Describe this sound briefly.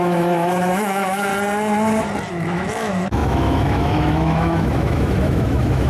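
Rally car engine revving up and down again and again.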